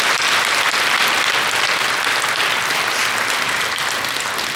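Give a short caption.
Sustained applause from a large audience, starting abruptly and holding steady.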